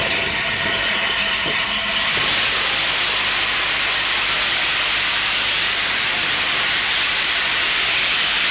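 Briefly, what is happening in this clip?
Steam locomotive 71000 Duke of Gloucester, a BR Standard Class 8 4-6-2, letting off steam.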